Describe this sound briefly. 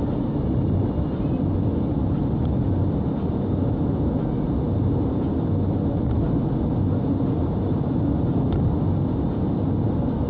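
Steady road noise inside a car cruising at motorway speed: a low, even roar of tyres on the road surface, engine and wind that does not change in level.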